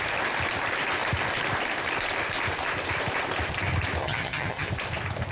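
An audience clapping in applause, a steady patter of many hands that fades away near the end.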